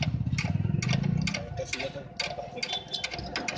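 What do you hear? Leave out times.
Socket ratchet wrench clicking in short, uneven runs as it is worked back and forth on a fitting in a car's engine bay.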